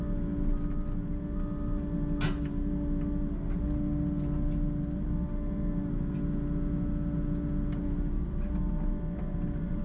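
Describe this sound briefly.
Volvo excavator's diesel engine running steadily, heard from inside the cab.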